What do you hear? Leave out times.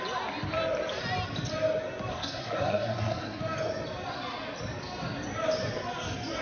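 Basketball game in a school gymnasium: a basketball bouncing on the hardwood floor among the players' and spectators' voices, echoing in the large hall.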